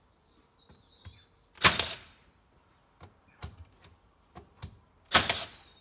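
Cordless nail gun firing twice, fixing face plates to a door frame: one sharp shot about one and a half seconds in and another near the end, with a few light clicks and knocks between.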